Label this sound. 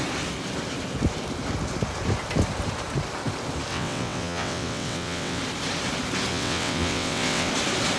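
rain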